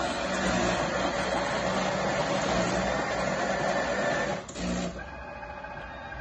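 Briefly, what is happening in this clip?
Nescafé Alegria coffee machine running while it prepares a drink, a steady mechanical whirr with a low hum.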